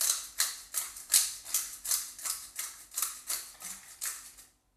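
Pepper mill grinding peppercorns: a run of short rasping crunches, about three a second, one per twist, stopping shortly before the end.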